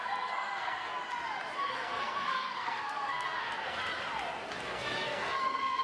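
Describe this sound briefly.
Swim-meet crowd of teammates and spectators shouting and cheering on swimmers, many voices overlapping in long, falling yells, echoing in an indoor pool hall.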